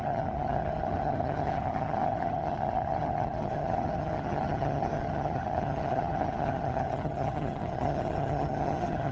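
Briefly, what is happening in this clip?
Steady rushing wind noise and tyre hum from a mountain bike coasting fast down an asphalt road, holding an even pitch at a constant speed.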